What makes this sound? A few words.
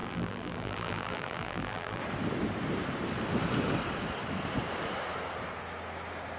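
wind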